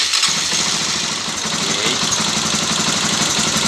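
Honda NX400i Falcon's single-cylinder engine starting up, catching about half a second in, then idling steadily.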